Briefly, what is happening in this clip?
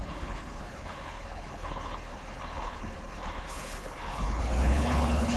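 Diesel engine of a garbage compactor truck running.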